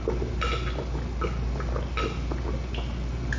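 A person gulping a drink from a plastic cup, with several short swallows about a second apart.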